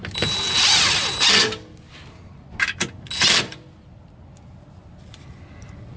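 Cordless impact driver running a bolt on the underside of a car in short bursts: one burst of over a second, then two brief bursts.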